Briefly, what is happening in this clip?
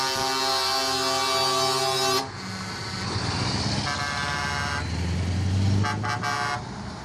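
Truck air horns sounding in a series of long blasts as heavy decorated tractor units, among them a Scania, drive past one after another.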